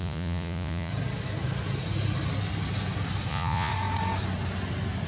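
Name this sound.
rumble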